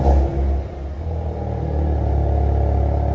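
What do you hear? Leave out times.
Hyundai Kona N's 2.0-litre turbocharged four-cylinder running with its exhaust blipped repeatedly, punctuated by a dozen or so sharp pops, echoing off the concrete of an underground garage.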